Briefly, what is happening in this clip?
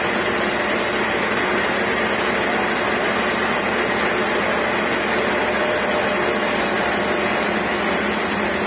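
Large band sawmill running, its blade sawing lengthwise through a big log, a steady loud mechanical noise with a high whine.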